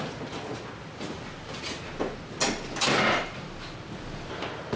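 A few light knocks and clicks, with a brief louder scrape or swish about three seconds in.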